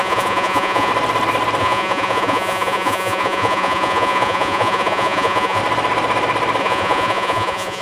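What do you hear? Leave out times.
British Rail Class 14 diesel-hydraulic locomotive's Paxman Ventura engine idling, a steady running with a high whine.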